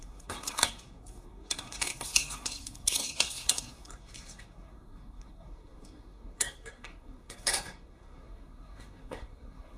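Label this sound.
ladle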